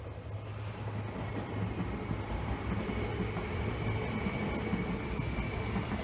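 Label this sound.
train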